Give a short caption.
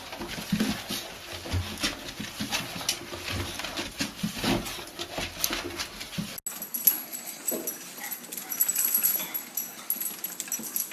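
Small dogs whimpering and yipping as they spin after their own leashes, over a run of short clicks and scuffles.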